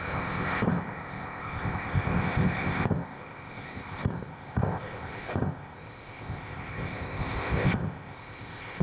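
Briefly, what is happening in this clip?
Aerial fireworks shells bursting: about ten loud booms at uneven intervals, each with a short rumbling tail, over a steady low rumble.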